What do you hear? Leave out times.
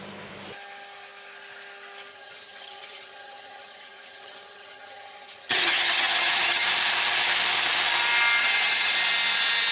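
Small Proxxon right-angle rotary tool with a disc.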